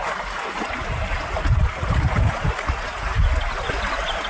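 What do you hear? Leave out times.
Water flowing steadily in a small concrete-lined canal.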